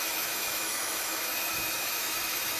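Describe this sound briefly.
Corded electric hand drill running at a steady speed with a steady motor whine as it bores into a metal plate. The bit is blunt and needs sharpening.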